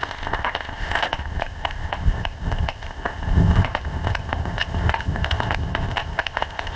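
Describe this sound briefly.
Mountain bike riding over a rough dirt forest trail: a low rumble of wind and tyres on the microphone, with frequent sharp clicks and knocks from the bike rattling over bumps and roots.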